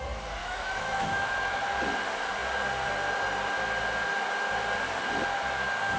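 Hair dryer blowing: its motor whine climbs as it spins up just after the start, holds steady over the rush of air, then winds down near the end as the voltage converter's overload and over-heat protection cuts its power.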